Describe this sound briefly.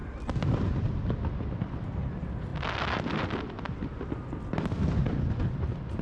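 Aerial fireworks display.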